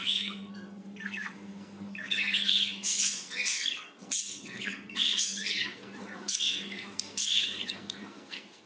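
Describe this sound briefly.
Budgies chattering: a continuous run of short, sharp chirps and squawks. A steady low hum lies underneath.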